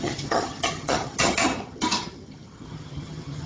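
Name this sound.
spatula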